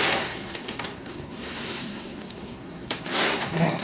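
Dry chocolate puffed-rice cereal pattering and rattling as it is poured into a stainless-steel mixing bowl, in two spells: one at the start and one about three seconds in.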